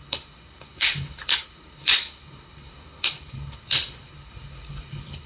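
Sharp hard-plastic clicks and snaps from handling the action camera and its accessories: about six, unevenly spaced, the loudest about one second and two seconds in.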